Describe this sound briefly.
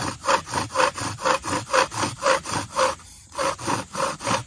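Bow drill friction fire: a paracord bow spinning a mullein spindle back and forth in a cedar hearth board.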